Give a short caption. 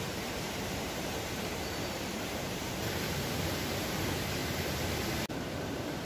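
Steady rush of a rocky mountain stream or small waterfall.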